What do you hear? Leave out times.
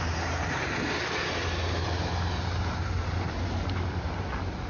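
Street traffic passing.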